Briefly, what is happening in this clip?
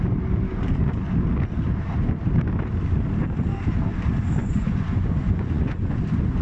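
Wind rushing over the phone's microphone with the road noise of a car driving at speed on a highway, a steady, loud rumble with no letup.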